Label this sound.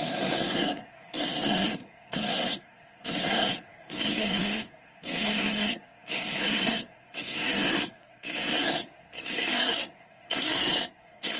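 wood lathe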